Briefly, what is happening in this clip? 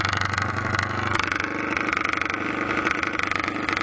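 Modified garden pulling tractor's engine running steadily close to the microphone, its pitch shifting a few times.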